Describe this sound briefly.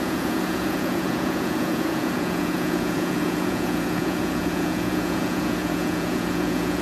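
JCB backhoe loader's diesel engine running steadily at a fairly constant speed while the backhoe arm digs soil.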